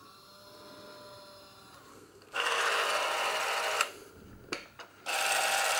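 The small electric motor of a Bauer C 1 M Super Super 8 camera running in two short whirring bursts of about a second and a half each, starting and stopping abruptly, with a couple of sharp clicks in between as the cartridge door is opened.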